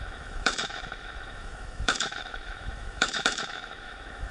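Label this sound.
rifle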